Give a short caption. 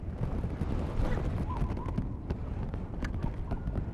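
Wind rumbling on the microphone and choppy water against a small inflatable fishing boat, with a few scattered light clicks and knocks.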